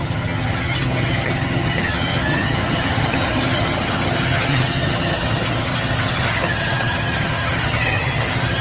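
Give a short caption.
Steady low engine hum of a radio-controlled model Mitsubishi Canter dump truck running loaded.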